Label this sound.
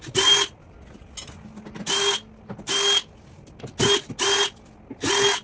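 power drill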